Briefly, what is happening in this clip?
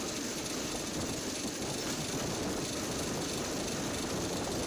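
DL2 motor draisine running along the track: steady engine noise mixed with the rumble of its wheels on the rails.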